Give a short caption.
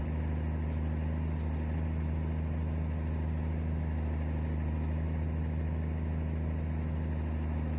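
Engine running steadily at a constant speed, driving the hydraulics of a HIAB 112 timber loader crane as its grapple lifts a bundle of logs.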